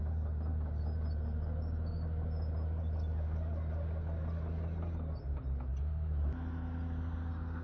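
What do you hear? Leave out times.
Diesel engine of heavy earthmoving equipment running loud and steady.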